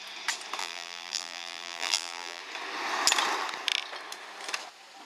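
Inline skate wheels rolling on asphalt, swelling as a slalom skater passes close about three seconds in. Scattered sharp clacks run throughout.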